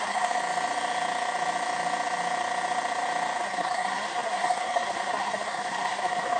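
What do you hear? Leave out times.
Small airbrush compressor running with a steady whine over a hiss of air.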